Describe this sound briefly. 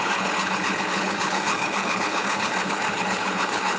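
Metal lathe turning the outside of a ductile iron blank, with a steady machining noise of the tool cutting the spinning part.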